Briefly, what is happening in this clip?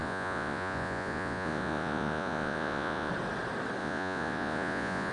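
LPG gas torch fed from a cylinder, its open flame burning with a steady, unbroken rushing noise as it is played over a concrete floor.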